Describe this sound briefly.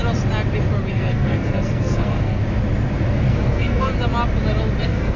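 Semi-truck diesel engine and road noise droning steadily inside the cab at highway speed, with a person's voice talking over it on and off.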